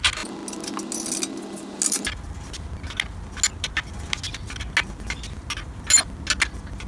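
Metal clinks and taps of nuts, bolts and a spanner as a small engine is bolted down onto a cylinder mower's deck: a string of sharp separate clicks, the loudest about five and a half seconds in.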